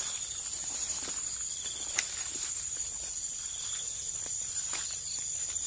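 Steady high-pitched insect drone from the field, with soft footsteps and rustling through grass and cane leaves and one sharp click about two seconds in.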